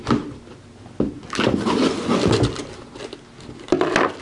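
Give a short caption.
Rummaging in a cardboard shipping box: crinkling and rustling of the contents, with several sharp knocks.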